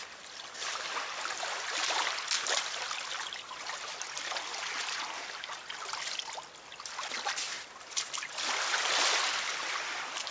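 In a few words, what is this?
river water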